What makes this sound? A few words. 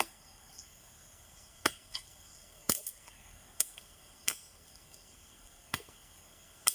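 wood chopping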